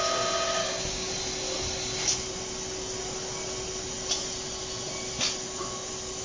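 Catalytic converter shell end-cutting machine running with a steady hum. A high whine from the cut stops about half a second in. Three sharp clicks follow as the machine finishes and moves the workpiece away.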